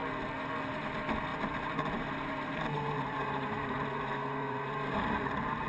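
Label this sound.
RC boat motor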